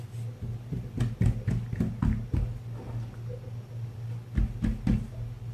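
Oiled hands pressing and stretching soft msemen dough flat on a tray: soft, sticky pats and taps, a cluster in the first half and two more near the end, over a low steady hum.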